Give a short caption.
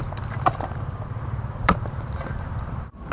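A hoe chopping into the hard clay of a termite mound.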